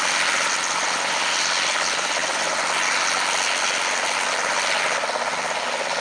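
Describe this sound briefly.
Helicopter running.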